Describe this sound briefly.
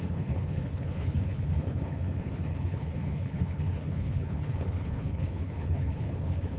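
Steady low rumble of a passenger train running at speed, heard from inside the carriage: wheels on the rails and the carriage's running noise.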